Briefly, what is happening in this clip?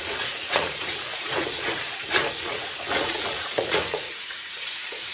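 Kitchen tap running into a plastic basin of runner beans in a sink, with irregular splashing and rustling as a hand swishes the beans through the water.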